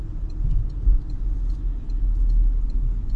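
Low, steady rumble of a car's engine and tyres heard inside the cabin while driving along a city street. Faint ticking, about two or three a second, from the right turn indicator.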